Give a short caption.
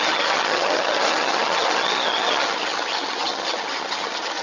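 Audience applauding, made up of many overlapping hand claps.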